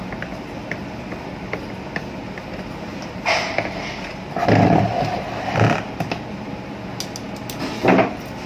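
Long steel screwdriver knocking and scraping against the plastic pivot hub and housing of a desk fan, a few separate clunks with a sharp click near the end.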